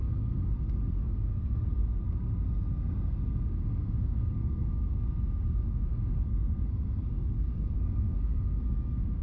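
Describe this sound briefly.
Airliner cabin noise on final approach: a steady rumble of engines and airflow, with a thin steady whine above it.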